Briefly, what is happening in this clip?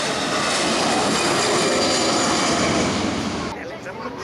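Twin jet engines of an easyJet Airbus A320-family airliner running at take-off power as it rolls and lifts off.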